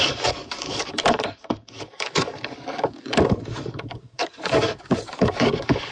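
Handling noise of a wooden box being flipped over and set down close to the microphone: an irregular string of knocks, thuds and scrapes, the sharpest knock about a second in.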